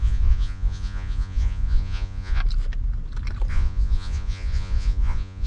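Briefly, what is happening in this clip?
Raccoons chewing and crunching peanuts.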